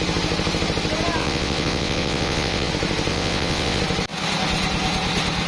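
Band sawmill machinery running: a steady engine-like chugging with fast, even pulses, with a momentary drop about four seconds in.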